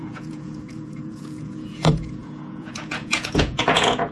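Stiff steel wire strands of an aircraft control cable clicking and scraping as they are bent and tucked through the lay by hand in a woven cable splice. One sharp click about two seconds in, then a run of quick clicks and scratchy rustling near the end.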